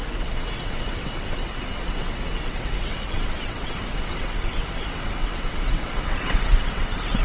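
Steady outdoor background beside a flowing stream: an even wash of running water with a low rumble under it, and a few faint bird chirps.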